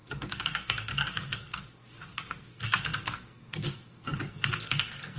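Typing on a computer keyboard: uneven runs of key clicks with short pauses between them.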